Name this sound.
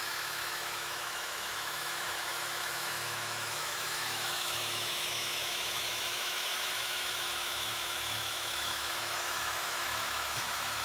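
drill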